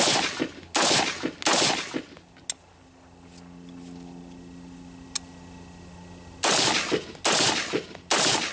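AR-15 rifle with a Battle Comp muzzle brake fired semi-automatically in two strings of aimed shots, about three-quarters of a second apart. Three shots come at the start, then a pause of about four seconds, then four more, each shot ringing out briefly after it.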